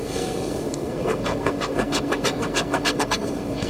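A coin scratching the coating off a scratch-off lottery ticket in a quick run of short, even strokes, starting about a second in, with a sharp click just before the end.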